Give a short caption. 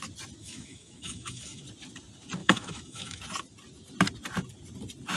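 Plastic clicks and knocks as the BMW X5 E53's cabin air filter housing and filter are handled.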